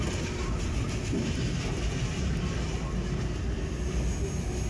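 Suspended monorail car running along its elevated guideway, heard from inside the cabin: a steady low rumble.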